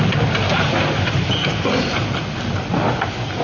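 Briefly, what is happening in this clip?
An audience rising to its feet in an auditorium: a low rumble of shuffling feet and seats.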